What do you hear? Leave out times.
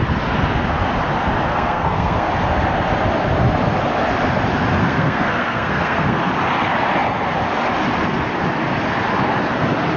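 Twin-engine business jet taking off, its engines a steady loud roar.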